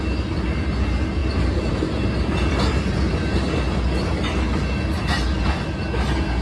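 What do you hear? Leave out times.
Freight train of covered hopper cars rolling past, a steady low rumble of steel wheels on rail with irregular clacks.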